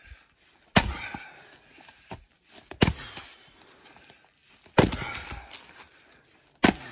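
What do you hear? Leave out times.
An axe splitting firewood rounds.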